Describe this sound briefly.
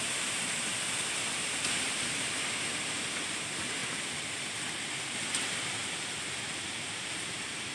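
Steady, soft rushing of wind through the forest's trees and foliage.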